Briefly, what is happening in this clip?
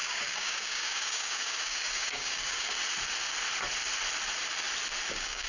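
Food sizzling steadily on a hot propane flat-top griddle.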